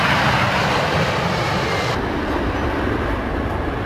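Jet engines of a three-engined McDonnell Douglas MD-11 cargo jet at takeoff thrust: a loud, steady rush of jet noise as it lifts off and climbs. About two seconds in, the sound changes abruptly and its high hiss drops away, leaving a lower, steadier rumble.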